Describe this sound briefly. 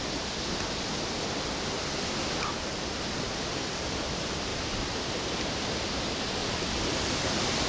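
A waterfall rushing: steady, even noise of falling water.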